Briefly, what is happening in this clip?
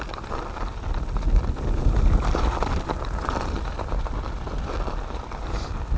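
Mountain bike ridden along a snowy woodland trail, heard through a handlebar-mounted camera: a steady low rumble of wind on the microphone and tyres rolling over snow and dirt, with occasional knocks and rattles from the bike.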